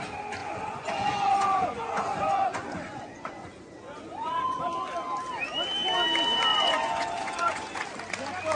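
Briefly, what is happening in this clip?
Crew and crowd shouting and cheering together while a hand-pumped antique fire engine is worked, with knocks of the pump brakes under the voices.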